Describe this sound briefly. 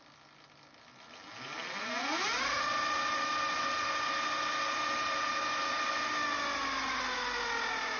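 Golden Motor HPM72 5 kW mid-drive electric motor spinning the chain-driven rear wheel of a converted KTM RC125 with no load.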